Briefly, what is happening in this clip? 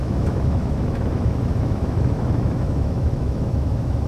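Cessna Caravan Amphibian's Pratt & Whitney PT6A turboprop engine and propeller heard from inside the cockpit: a steady low drone with faint steady whining tones above it. The engine is held under power on short final to a water landing.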